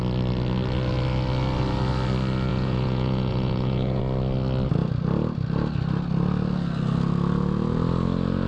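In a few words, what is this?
motorcycle engine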